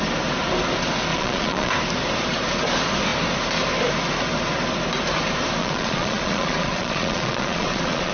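Steady hiss of a pot of meat and vegetables sizzling and simmering on a stove, with a few light clicks and knocks as vegetables and a utensil go into the pot.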